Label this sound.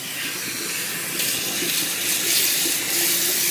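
water tap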